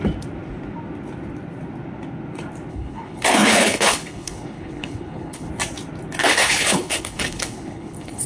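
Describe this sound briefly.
Irregular clicks, taps and rustles of small objects being handled.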